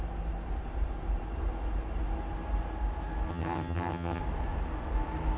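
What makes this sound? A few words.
diesel locomotive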